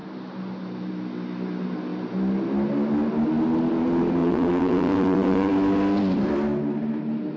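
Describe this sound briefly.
Street traffic noise.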